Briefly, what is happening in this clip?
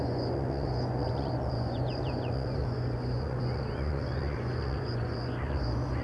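Insects chirring in a steady, fast-pulsing high trill, with a steady low hum and a broad rumble beneath and a few short bird chirps.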